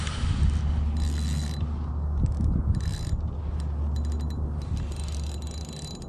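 Fishing reel being cranked steadily while a fish is played on a bent rod, its gears giving a low whirring hum that fades shortly before the end.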